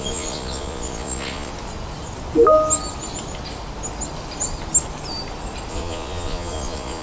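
Small birds chirping, many quick high chirps, over a low steady background noise. About two and a half seconds in, one louder short sound rises in pitch and then holds briefly.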